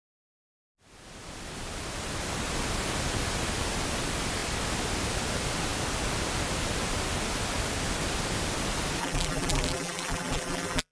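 Pink noise calibration signal, played as a reference for setting the listening level to 60 dB. It swells in over about a second, holds steady, and cuts off suddenly near the end. A faint low hum dies away in the first half-second before it.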